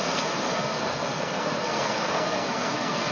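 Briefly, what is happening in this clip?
Surf breaking and washing over a shallow sandy, rocky shoreline: a steady rush of waves.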